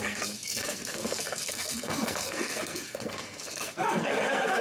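Plastic toys and parts of a baby's activity jumper rattling and clattering as the baby bounces in it. About four seconds in, louder voices and laughter come in.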